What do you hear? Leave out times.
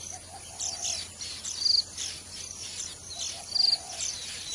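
Insects chirping densely and high.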